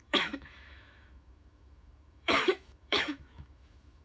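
A woman coughing three times: once about a third of a second in, then twice in quick succession near the end.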